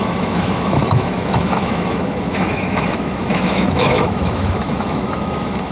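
Steady low hum of an idling car, with one sharp knock about a second in and a brief scuffing sound around four seconds in.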